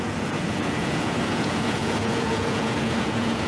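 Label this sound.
freight train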